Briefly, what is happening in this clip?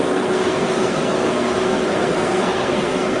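Czech Railways class 151 electric locomotive standing with its cooling blowers running: a steady whirring hum with one steady mid-pitched tone.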